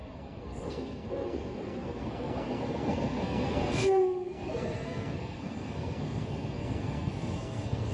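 A passenger train approaching and passing close by, its running rumble building steadily. It sounds one short horn blast a little over three and a half seconds in.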